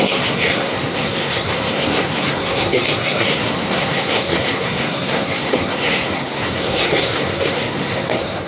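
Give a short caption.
Kwetiau (flat rice noodles) stir-frying in a wok over a steady sizzle, with a metal spatula scraping and knocking against the wok at irregular moments.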